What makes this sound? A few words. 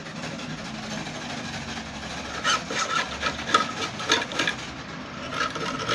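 hand file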